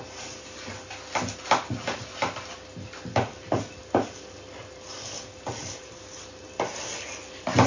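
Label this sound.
spoon in bowl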